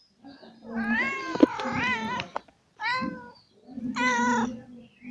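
A cat meowing three times: a long, wavering meow about half a second in, then two shorter meows. A brief sharp click sounds during the first meow.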